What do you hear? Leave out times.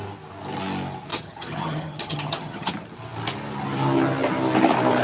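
Two Beyblade Burst spinning tops whirring in a plastic stadium.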